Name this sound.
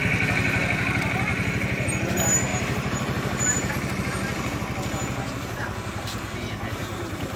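engine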